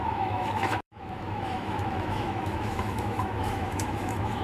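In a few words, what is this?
siren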